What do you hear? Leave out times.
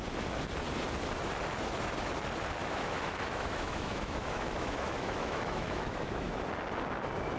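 Airflow rushing over the on-board camera's microphone of a Skywalker 1900 FPV model glider in flight.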